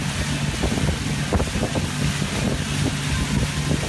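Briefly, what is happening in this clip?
Motorboat engine running at speed, a steady low hum, under wind buffeting the microphone and the rush of the churning wake.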